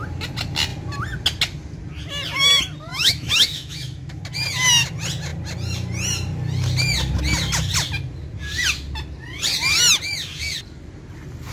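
Indian ringneck parakeets calling in bursts of short, arched squawks and chatter, loudest around the middle and again near the end, over a steady low hum.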